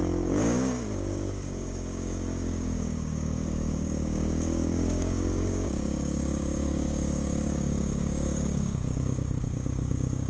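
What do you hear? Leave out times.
Dirt bike engine running on a rough trail ride, its pitch rising and falling with throttle and gear changes. A few sharp knocks break through during the ride.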